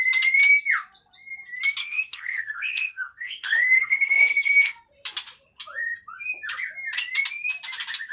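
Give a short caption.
White-rumped shama (murai batu) calling over and over.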